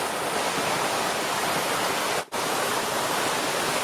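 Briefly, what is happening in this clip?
Rushing water of a small rocky waterfall and stream, tumbling over boulders in a steady, loud rush.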